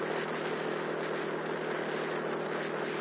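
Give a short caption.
Yamaha XTZ125's single-cylinder four-stroke engine running at a steady cruising pitch while the bike rides along at constant speed, over a steady rush of wind and road noise.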